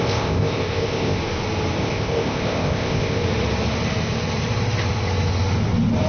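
Steady low rumble with a hum, like an engine or machinery running, with no clear rhythm.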